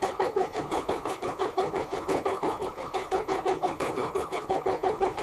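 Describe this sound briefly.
Brother SE600 embroidery machine stitching a design: the needle running steadily with rapid, even strokes.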